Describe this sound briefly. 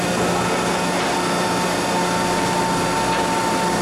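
Logemann 345-AT two-ram baler running, its hydraulic power unit giving a steady hum and whine.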